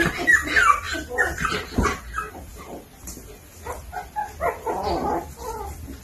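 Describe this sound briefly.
Newborn puppies whimpering and squeaking in short, high calls.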